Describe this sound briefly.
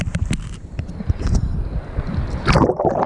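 Sea water sloshing and splashing around an action camera held at the surface in strong waves, with crackling drops on the housing.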